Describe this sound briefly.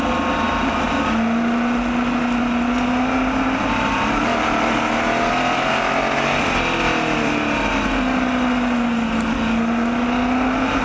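Small open-wheel race car's engine running hard at racing speed, its pitch rising and falling as it revs up and backs off.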